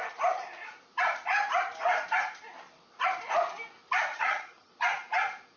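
Dog barking in quick volleys of a few barks each, falling silent a little before the end.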